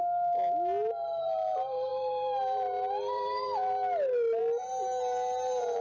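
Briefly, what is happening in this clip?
Several wolves howling together in a chorus. Two or three long, overlapping howls are held at different pitches, some sliding up and down, with voices breaking off and coming back in.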